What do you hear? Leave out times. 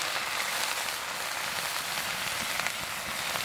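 Ginger and fennel-seed paste sizzling steadily as it fries in hot mustard oil in a wok, stirred with a steel ladle that clinks sharply against the pan a few times.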